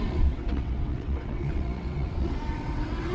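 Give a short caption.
Electric forklift motors whining.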